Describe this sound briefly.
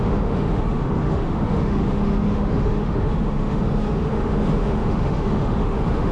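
Steady road and engine noise heard from inside a moving car's cabin: a low rumble of tyres and wind with a faint, even engine hum.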